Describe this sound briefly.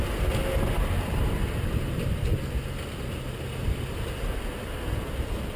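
Ural sidecar motorcycle's air-cooled boxer twin idling.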